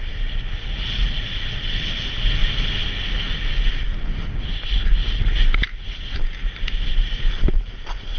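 Wind buffeting the camera microphone with a steady hiss of a snowboard sliding over packed snow while riding downhill. A few sharp clicks and knocks come in the last few seconds.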